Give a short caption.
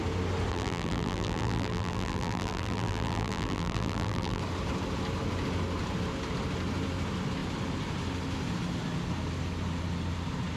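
Kubota rice combine harvester's engine running steadily as the machine drives into the rice and starts harvesting.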